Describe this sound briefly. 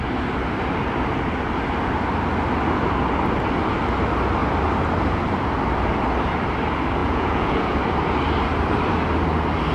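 EMD G16 diesel-electric locomotive's engine running with a steady low hum, mixed with an even rushing noise.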